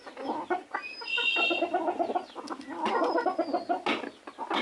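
Desi chickens clucking in a string of short, low calls, with a brief higher, thinner call about a second in. Two sharp clicks come near the end.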